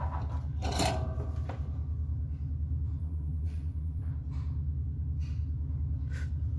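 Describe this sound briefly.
Small clicks and knocks of a soldering iron and plastic switch parts being handled on a wooden workbench, a handful of them louder, over a steady low hum.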